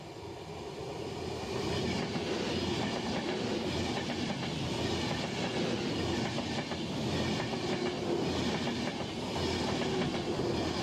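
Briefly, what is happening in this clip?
Class 390 Pendolino electric trains running through at speed.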